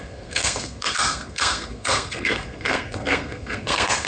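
Someone chewing crunchy Japanese curry-flavoured fries with their mouth at the microphone, a dense crunch. It comes as a steady run of crisp crunches, about two or three a second.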